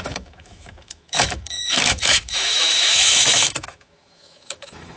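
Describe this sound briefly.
A socket wrench on a long extension clicking and clinking in bursts as 7mm screws under the instrument cluster are backed out, with the metal tool knocking and rattling against the dash between the turns.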